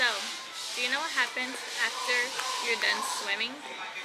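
A woman talking over a steady background hiss.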